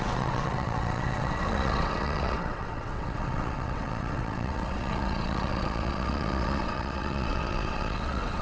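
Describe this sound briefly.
Splendor motorcycle running steadily on the road, with heavy wind noise on the microphone.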